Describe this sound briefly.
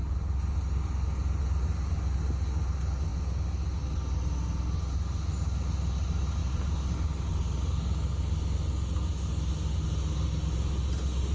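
Heavy-haul prime mover's diesel engine running with a steady low rumble as it slowly tows a multi-axle trailer carrying a train car.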